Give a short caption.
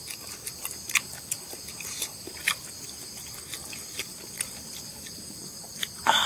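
Steady high-pitched insect chorus.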